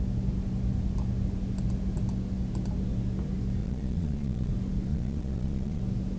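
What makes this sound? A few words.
computer clicks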